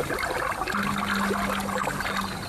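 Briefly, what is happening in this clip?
Water being stirred by hand in a plastic tub.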